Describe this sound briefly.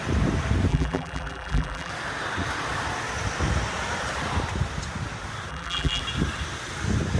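Motorbike-drawn tuk-tuk riding through city traffic: steady engine and road noise with a fluctuating low rumble.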